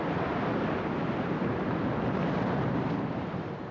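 Small sea waves washing onto a stony beach, a steady hiss that eases slightly near the end.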